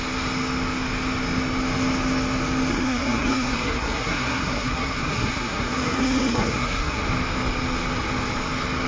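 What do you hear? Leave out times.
Yamaha WaveRunner jet ski's engine running at speed with a steady pitch, over the rush of wind and water spray against the hull.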